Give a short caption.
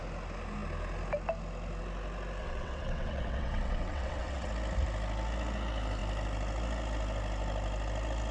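Diesel engines of a JCB 3DX backhoe loader and a tractor running.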